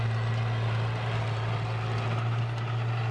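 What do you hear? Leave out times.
Fiat 1000 Super DT tractor's diesel engine running steadily under load as the tractor drags a rear blade through loose soil. It makes a low, even drone.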